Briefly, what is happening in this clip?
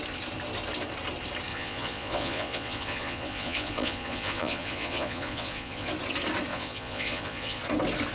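Tap water running into a stainless steel sink as hands wash something under it.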